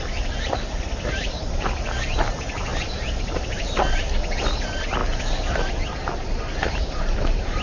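Footsteps walking at an even pace on a paved path, about two steps a second, with faint bird chirps.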